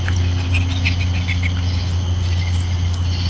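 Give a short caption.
Night insects chirping in a steady chorus of rapid pulsed chirps, over a low steady hum.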